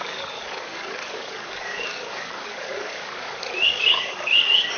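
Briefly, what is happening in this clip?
Forest animals calling: scattered short chirps, often in clusters of three or four quick notes, over a faint hiss.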